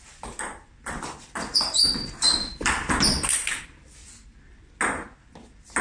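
Table tennis ball clicking off bats and table in a rally: a fast run of hits through the middle, then single hits near the end.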